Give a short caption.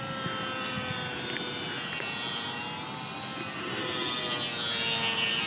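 Parkzone Ultra Micro T-28 Trojan RC plane flying overhead: the faint buzzing whine of its small electric motor and propeller.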